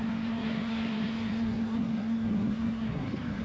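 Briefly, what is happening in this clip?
Cargo ferry's machinery running with a steady hum on one constant low tone over a rumble while its deck crane hoists a car, with wind gusting on the microphone.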